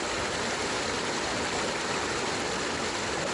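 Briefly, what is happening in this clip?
Steady rush of a small river's water running high after rain.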